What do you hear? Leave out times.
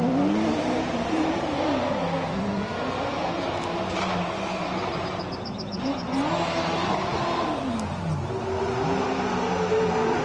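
Autocross race car engines on a dirt track, revving hard and dropping back again and again as the cars accelerate, shift and lift through the corners.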